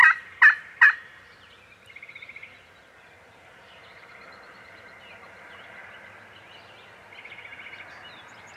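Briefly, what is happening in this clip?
Turkey yelping.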